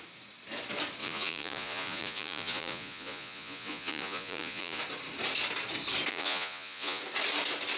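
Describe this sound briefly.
Carrom dome hockey table in play: rapid, irregular clacking and rattling of the plastic players, control rods and puck.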